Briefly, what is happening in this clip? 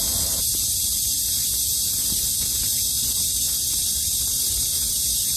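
Dense, steady chorus of insects shrilling in high pitch without a break, the loudest sound throughout.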